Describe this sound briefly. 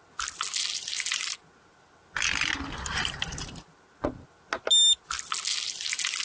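Close-up ASMR handling sounds in short bursts separated by dead silence.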